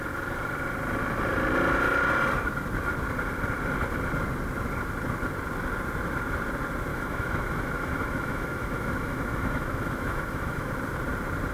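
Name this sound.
motorcycle engine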